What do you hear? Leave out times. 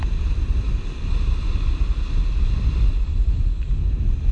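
Wind buffeting the microphone in a loud, gusting low rumble, over sea surf washing against the rocks, with a few faint ticks.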